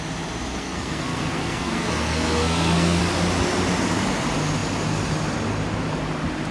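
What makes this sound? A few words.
car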